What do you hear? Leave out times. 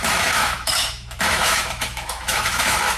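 Ice cubes dropped by the handful into a metal wine tumbler, clattering in several rattling stretches as it is filled.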